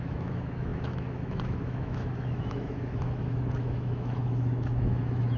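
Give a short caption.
Steady low rumble of road traffic.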